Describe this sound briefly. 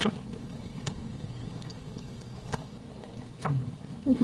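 Light clicks and taps of metal valve covers and a tube of black RTV silicone being handled on a workbench.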